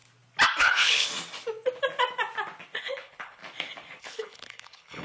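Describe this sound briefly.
Pomeranian puppy barking in a quick string of short yaps while it attacks a bath mat.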